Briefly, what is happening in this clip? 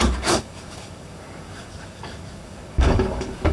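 Packing foam being pulled out of a 3D printer's frame.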